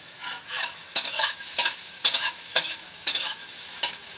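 Metal spatula scraping and knocking around a stainless steel wok, about two strokes a second, over the steady sizzle of chopped garlic and onion frying in oil: the sauté stage of chicken adobo.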